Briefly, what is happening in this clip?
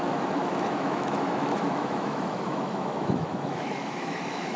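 JR West 201 series electric commuter train running along a station platform.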